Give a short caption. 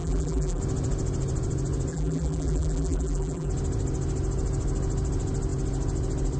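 Helicopter engine and rotor noise heard on board in flight: a loud, steady drone with a constant hum and fine rapid pulsing that doesn't change.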